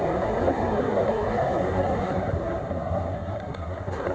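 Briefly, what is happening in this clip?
Nissan Patrol SUV's engine running under load as the vehicle wades slowly through deep water and mud.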